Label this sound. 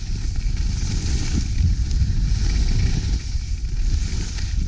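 skis on snow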